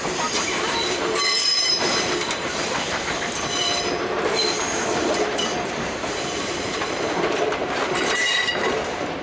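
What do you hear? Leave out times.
Railway passenger coaches rolling past on curved track, their wheels squealing against the rails in high, on-and-off squeals over the steady rumble of wheels on rail.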